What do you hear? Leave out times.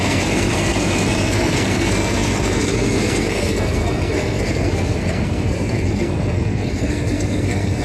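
Tractor-powered groundnut thresher running steadily: a constant engine hum under the noise of the threshing machinery.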